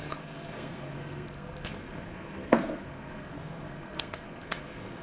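End-cutting pliers gripping small nails and pulling them out of a graphite badminton racket frame: a few light metal clicks and one sharp snap about three seconds in, over a steady low hum.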